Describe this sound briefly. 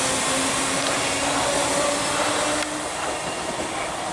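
Southern class 313 electric multiple unit accelerating away from the platform.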